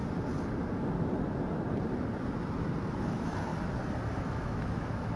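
Steady road and engine noise heard from inside a car's cabin.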